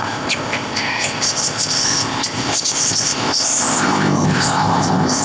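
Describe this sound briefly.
Baby macaque screaming in repeated short, very high-pitched squeals, some rising and falling in pitch, in distress while being comforted.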